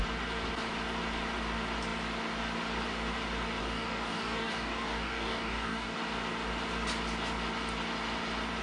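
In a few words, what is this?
machine hum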